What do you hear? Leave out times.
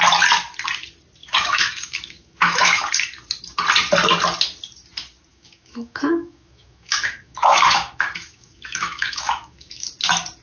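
Water splashed by hand from a plastic tub over a dog's coat during a bath.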